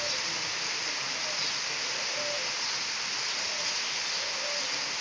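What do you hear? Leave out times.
Steady rain falling on wet stone paving, an even hiss with no breaks.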